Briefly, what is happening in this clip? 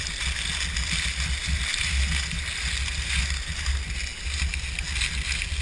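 Axial SCX10 scale RC crawler driving over dry leaves: its small electric drivetrain running and its tyres crackling through the leaf litter, with a steady low rumble underneath.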